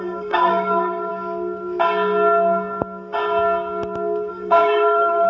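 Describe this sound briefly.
Church bells ringing.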